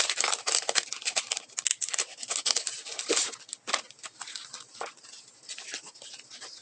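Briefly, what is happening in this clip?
Clear plastic packaging and transparent PET sticker sheets crinkling and crackling as they are handled.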